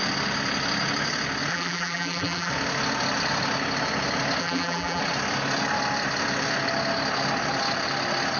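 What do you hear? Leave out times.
A 2007 GMC C7500 truck's engine runs steadily at idle with the PTO driving the hydraulics of the Terex Hi-Ranger XT-55 aerial lift as the boom moves. A steady high whine sits over the engine.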